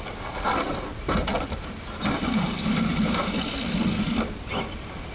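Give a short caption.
Radio-controlled crawler truck's motor and gears whining in stop-start throttle bursts as it claws up a dirt bank.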